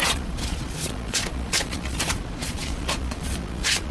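A tarot deck being shuffled by hand: a faint steady rustle with about five short, crisp card slaps at irregular intervals.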